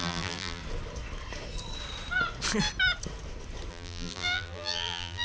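Runs of short, repeated chirping animal calls, several a second, coming in two spells: one about one and a half seconds in and another about four seconds in.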